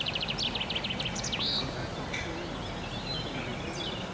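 A small songbird singing a fast run of short high notes that fall in pitch, ending in a brief flourish about two seconds in. Fainter bird chirps follow over steady outdoor background noise.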